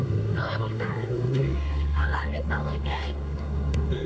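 A road vehicle's engine running close by in street traffic: a steady low hum that grows louder through the second half, with a woman's voice over it in short stretches.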